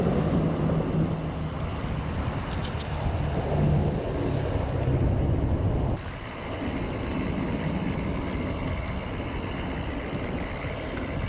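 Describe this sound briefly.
Wind noise on the action camera's microphone during a mountain-bike ride.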